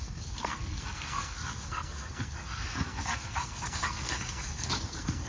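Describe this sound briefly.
American bully puppies panting and scuffling as they play-wrestle on grass.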